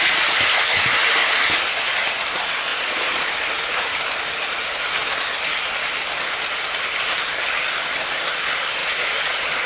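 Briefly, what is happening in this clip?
KATO N gauge model electric trains (205 series and 103 series) running along the track: a steady hiss and rattle of wheels on rail and motor running.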